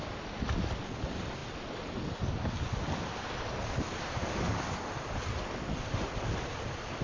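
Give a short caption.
Whitewater rapid rushing and splashing around the bow of a kayak paddling through it, a steady loud wash with irregular low gusts of wind buffeting the microphone.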